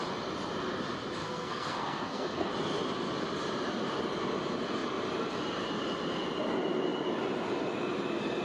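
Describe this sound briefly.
R160A-2/R160B subway train pulling into an underground station.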